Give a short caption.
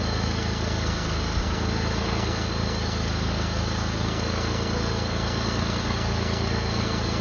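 1964 Mercedes-Benz 220SE's fuel-injected straight-six starting from cold.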